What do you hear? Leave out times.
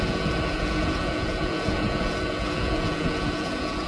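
Hot-air rework station blowing a steady stream of hot air onto a phone circuit board, its fan running with a steady whine over the rush of air.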